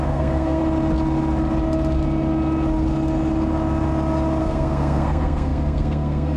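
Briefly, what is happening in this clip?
Hitachi hydraulic excavator's diesel engine running steadily, heard from inside the cab while it digs mud, its note dipping briefly a few times as the hydraulics take load.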